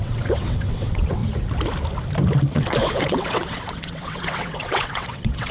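Water splashing as a hooked speckled trout thrashes at the surface beside the boat, with one sharp loud splash nearly two and a half seconds in and irregular splashing after it.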